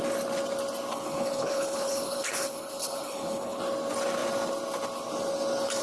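Steady electrical hum of a TIG welding setup, broken twice by a short sharp crackle, about two seconds in and again near the end, as the torch strikes quick tack welds fixing a carbon steel wire across stainless pipe coupons.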